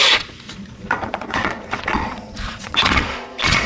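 Sharp metal clicks and clanks as an impact socket is fitted onto a CVT primary clutch nut and the clutch is handled, with a few short louder knocks about two and a half seconds in.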